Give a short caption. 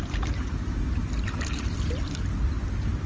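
Steady low rumble of wind on the microphone and water lapping at shoreline rocks, with a few faint clicks as a spinning reel winds in line.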